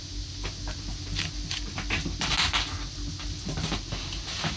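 Light, irregular clicks and rustles of handling, with one sharper click about two and a half seconds in.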